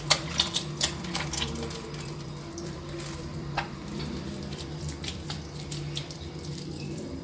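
Wet hands pulling and shaping very soft, sticky bread dough: wet slaps and squelches, thickest in the first couple of seconds, then softer ones, over a steady low hum.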